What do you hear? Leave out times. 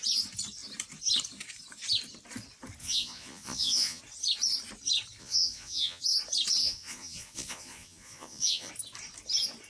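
White Swiss Shepherd puppies scrambling around and into a plastic paddling pool, their paws pattering and scraping on the plastic and floor.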